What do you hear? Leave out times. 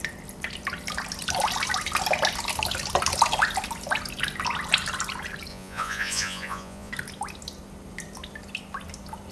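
Milk dripping and trickling down a fridge door onto a hard floor.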